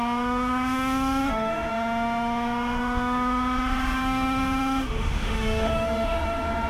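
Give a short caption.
Two-stroke 80cc Italkit Derbi engine on a small motorbike pulling hard at full throttle.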